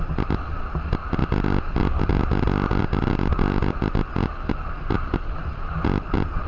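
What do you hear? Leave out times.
Small wheels of freeline skates rolling over an asphalt path: a steady gritty rumble with many small clicks and knocks from bumps and grit in the surface.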